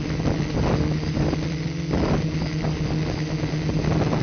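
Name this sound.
quadcopter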